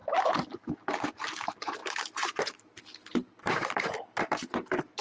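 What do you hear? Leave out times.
Foil-wrapped trading card packs and their box wrapping crinkling and rustling as the packs are pulled out of a hobby box and stacked, in irregular crackly bursts with short pauses between.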